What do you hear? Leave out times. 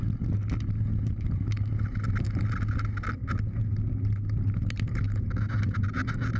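Mountain bike riding down a dirt trail, heard from a camera mounted on the bike: a steady low rumble of knobbly tyres and wind, with frequent clicks and rattles from the bike over bumps.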